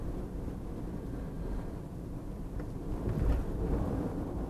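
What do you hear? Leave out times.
Car running down the road, heard from inside the cabin.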